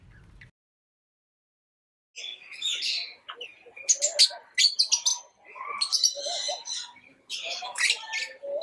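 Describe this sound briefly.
Parrots calling: a dense burst of high chattering.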